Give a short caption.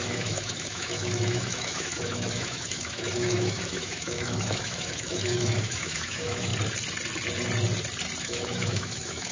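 Electrolux Perfect Wash Turbo LT12F top-loading washing machine agitating in the final stage of its rinse.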